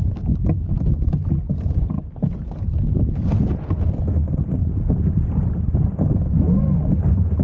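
Wind buffeting the microphone aboard a Hobie Tandem Island sailing kayak under way, with water rushing along the hull. Scattered sharp knocks come through in the first few seconds.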